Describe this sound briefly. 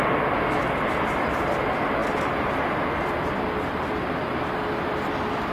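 Jet engines of a Boeing 747-400 freighter on landing approach, a steady rush of jet noise that slowly fades as the aircraft passes and flares over the runway.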